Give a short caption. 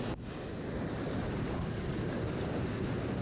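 Whitewater river rapids rushing steadily over boulders close by.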